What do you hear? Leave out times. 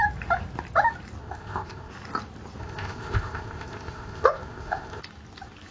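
Puppies feeding together on raw meat on the bone, giving a dozen or so short, high whines and squeaks as they tug and chew, with soft clicks of teeth and chewing between them.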